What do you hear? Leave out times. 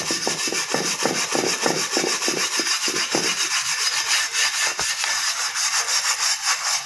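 A scrubber rubbing hard over a metal dosa tawa coated in toothpaste, in quick back-and-forth scraping strokes, scouring off burnt-on black residue.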